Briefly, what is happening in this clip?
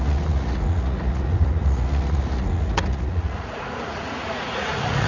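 Low rumbling background noise with a few sharp clicks.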